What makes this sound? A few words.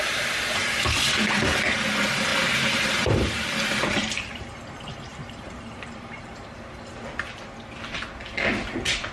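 faucet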